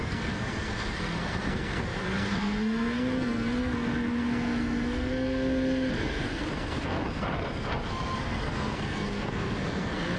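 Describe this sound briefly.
Snowmobile engine running at trail speed, heard from the rider's seat.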